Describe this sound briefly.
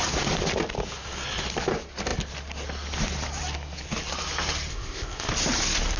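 Rustling, scraping and light knocks as a stiff side panel is worked into a fabric soft-sided carrying bag, with cloth rubbing on cloth.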